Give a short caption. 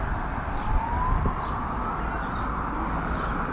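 An emergency-vehicle siren wailing.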